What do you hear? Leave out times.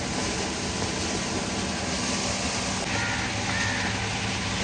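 Steady low mechanical drone, like an engine or motor running without change.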